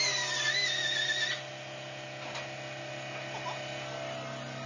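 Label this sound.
electric drill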